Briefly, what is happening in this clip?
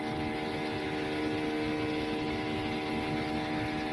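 An airliner's jet engines heard from inside the cabin during the climb after takeoff: a steady drone with several constant tones over a rushing hiss.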